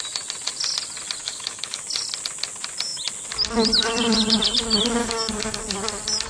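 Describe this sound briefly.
Rainforest insects.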